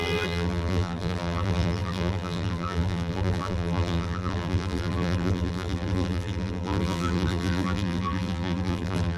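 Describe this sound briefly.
Engine and road rumble inside the cab of a moving vehicle, with short horn toots.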